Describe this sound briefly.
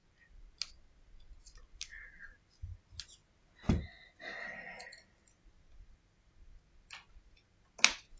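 Irregular small clicks and taps, with a few louder knocks among them, from hands working on the internals of an opened Redmi Note 9 Pro smartphone with a small screwdriver.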